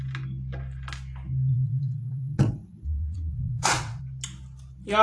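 A few sharp clacks, the loudest about four seconds in, as a glass bottle is set down on a glass-topped table, over a low steady hum. A brief vocal sound near the end.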